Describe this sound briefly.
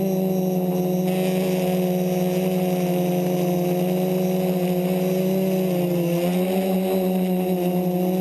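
DJI Flamewheel F330 quadcopter's four electric motors and propellers, heard up close from the camera mounted on the craft.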